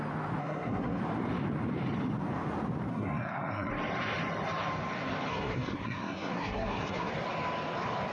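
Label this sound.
airliner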